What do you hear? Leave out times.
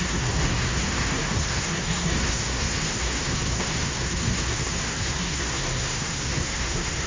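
Small fountain jets and a thin water curtain splashing steadily into a pool, a constant hiss of falling water with a low rumble underneath.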